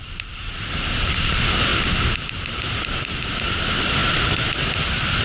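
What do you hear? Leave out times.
Wind rushing over a body-mounted camera's microphone in wingsuit flight.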